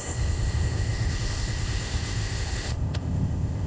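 Steady low electrical mains hum, with a faint high whine over it that cuts off suddenly about three seconds in, followed by a couple of faint clicks.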